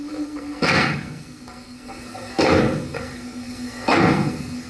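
Three loud bangs, each about a second and a half apart and each ringing out briefly as it fades, over a steady low hum that drops slightly in pitch at the first bang.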